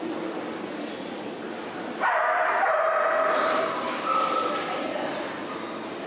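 A dog yelping and whining excitedly: a loud drawn-out cry starts about two seconds in, then a shorter one follows, over steady background noise.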